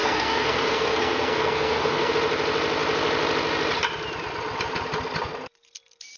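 Weed Eater push mower's small engine being cranked over for a compression test: a steady mechanical run with a quick regular pulse and a steady whine, stopping suddenly near the end. The compression reading it builds, 109 psi, is back to normal for this engine.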